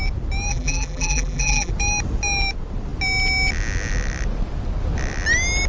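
A paraglider's variometer beeping over heavy wind rush on the microphone. It gives a quick run of short beeps about three a second for the first three seconds, then a single longer beep, and a rising chirp near the end, the pattern of weak, patchy lift.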